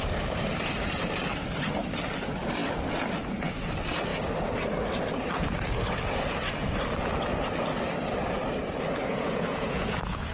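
Footsteps crunching on snowy lake ice and a loaded ice-fishing sled scraping along behind, with wind buffeting the microphone.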